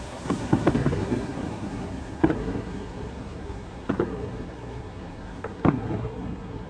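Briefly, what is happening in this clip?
Aerial fireworks shells bursting.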